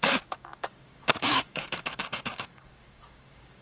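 Handling noise right at the recording device: a quick run of loud scratchy rustles and sharp clicks, starting a moment in and stopping a little past halfway, with quiet room tone around it.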